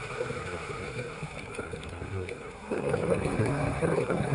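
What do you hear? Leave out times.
Underwater ambience of a scuba dive: a steady rush of water noise.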